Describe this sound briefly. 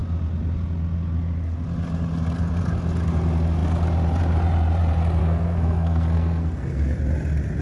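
Kubota rice combine harvester's diesel engine and threshing machinery running steadily while cutting and threshing rice, a loud low hum with mechanical clatter above it.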